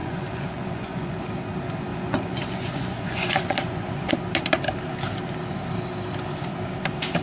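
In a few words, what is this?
circuit board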